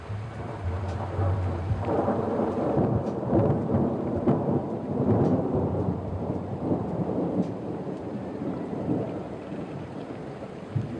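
A long roll of thunder over steady rain: it builds about two seconds in, rumbles and crackles for several seconds, and fades out near the end.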